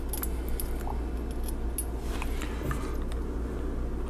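Light, irregular clicks and taps of small hard parts being handled: a micarta knife scale and a small knife-oil bottle picked up off a desk mat among loose screws and tools.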